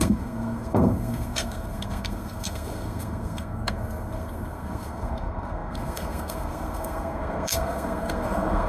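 Hard plastic purge valve and steel pliers clacking as they are handled and set down: one sharp clack about a second in, another near the end, and a few faint ticks in between, over a steady low hum.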